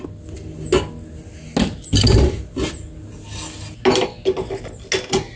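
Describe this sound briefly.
Hand tools clinking, clicking and knocking on the steel parts of a John Deere 520 pedal tractor being taken apart, with pliers and a screwdriver working at a wheel hub and hub cap. The clicks are scattered.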